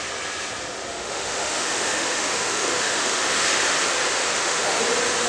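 Handheld hair dryer running, a steady rush of blown air that grows louder over the first few seconds and then holds.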